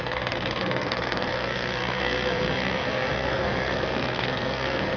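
Motorcycle engine running steadily while riding, with a dense rush of wind and road noise.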